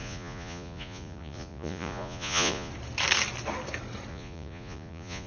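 A Doberman puppy biting into a romaine lettuce heart held in a hand: crisp crunching and crackling of the leaves in short bites, the two loudest a little under a second apart in the middle.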